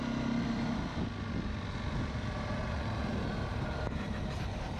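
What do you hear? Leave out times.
ATV engine running under way, heard from on board, its pitch climbing and falling as the throttle is opened and eased off.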